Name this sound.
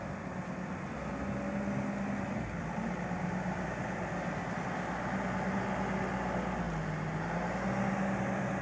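concrete mixer engine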